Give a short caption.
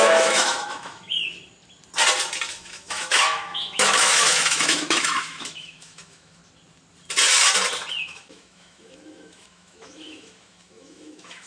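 A few loud knocks and scrapes.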